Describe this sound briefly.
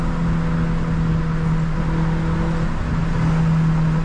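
Renault Sandero RS's 2.0-litre four-cylinder engine droning steadily inside the cabin at cruise.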